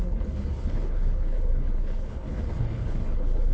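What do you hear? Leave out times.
Scania S500 truck's diesel engine running with a steady low rumble that rises and falls as the tractor unit manoeuvres on slippery ground, where its drive wheels keep losing grip.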